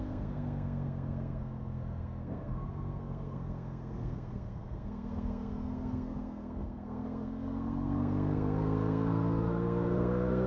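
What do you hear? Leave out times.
Aprilia Tuono 660's parallel-twin engine heard from the rider's seat on the move.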